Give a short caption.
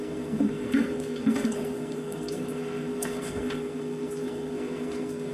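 A spatula scraping and tapping a stainless steel saucepan while scooping thick filling into squash shells: a handful of scattered scrapes, taps and soft wet plops, over a steady background hum.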